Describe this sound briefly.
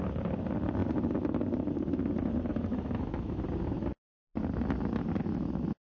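Space Shuttle Columbia's solid rocket boosters and main engines firing during ascent: a loud, steady, deep rocket noise with a dense crackle.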